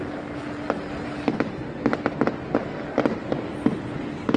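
Fireworks going off: an irregular run of sharp cracks and bangs, several a second, as shells burst overhead.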